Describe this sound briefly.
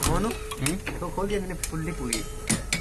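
Metal tools clinking sharply a few times against the car's engine-mount bracket and bolts, under indistinct voices.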